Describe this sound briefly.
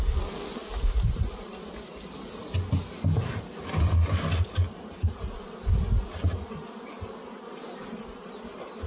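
Honeybees buzzing steadily around an opened hive.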